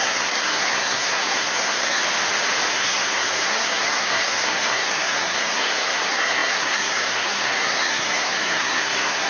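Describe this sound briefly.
Mountain river rushing over rocks and rapids.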